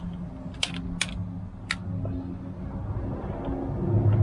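A few sharp clicks and light knocks of white PVC pipe being handled, pulled apart and lowered into a kayak's plastic deck hatch. Under them a steady low hum that grows a little louder near the end.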